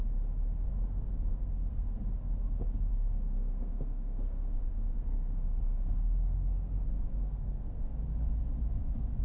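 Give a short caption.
Steady low rumble of a car driving, heard from inside its cabin: engine and road noise.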